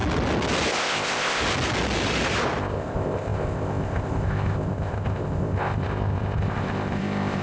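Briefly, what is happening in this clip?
Strong wind buffeting the phone's microphone in a steady low rumble.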